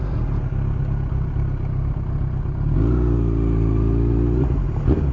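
Yamaha motorcycle engine running at low revs as the bike rolls slowly, with a steadier, higher engine note held for about a second and a half near the end.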